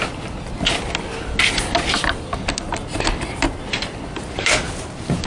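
Irregular light clicks, taps and rustles of a handheld camera being handled and turned, with one sharper knock near the end.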